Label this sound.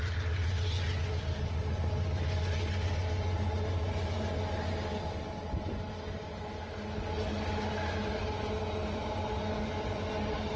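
freight train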